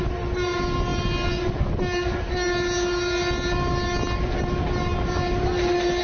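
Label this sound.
train horn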